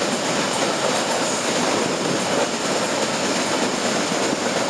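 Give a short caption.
Loaded iron-ore hopper wagons rolling past close by.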